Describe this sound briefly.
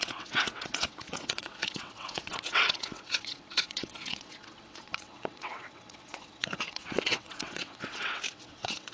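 Shetland Sheepdog puppy gnawing a large rawhide chew: irregular crunching and clicking of teeth on the stiff hide, with no steady rhythm.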